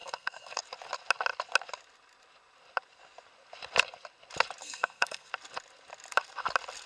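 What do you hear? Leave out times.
Mountain bike and its mounted camera rattling and clattering over a bumpy dirt trail.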